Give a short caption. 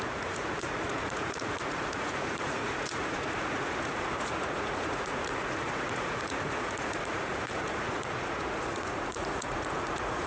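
Wood campfire crackling: sharp pops at irregular times over a steady hiss.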